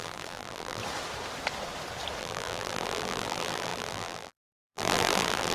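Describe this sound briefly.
Steady rush of flowing floodwater.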